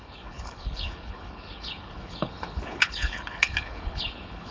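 Small birds chirping repeatedly in the background. About three seconds in, two sharp clinks ring out, a metal spoon tapping against a ceramic ramekin of mustard.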